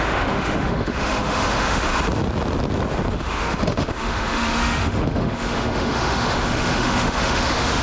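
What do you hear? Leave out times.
Steady, loud noise of a moving vehicle on the road, with wind rushing over the microphone.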